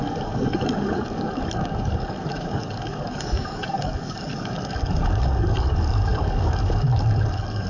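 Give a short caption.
Underwater sound on a scuba dive: a diver's regulator breathing, with exhaled bubbles burbling.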